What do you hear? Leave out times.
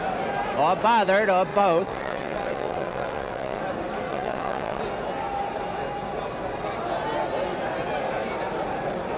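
Murmur of an arena crowd at ringside, heard as a steady even noise through old broadcast audio.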